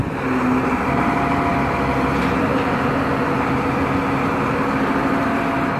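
Truck crane's diesel engine running steadily under load while it hoists a heavy plant section, with a single short knock just after the start.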